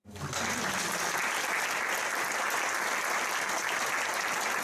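Audience applauding, breaking out suddenly just after the start and holding steady and dense.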